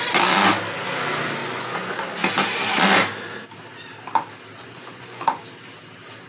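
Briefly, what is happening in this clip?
Cordless drill driving screws into plywood.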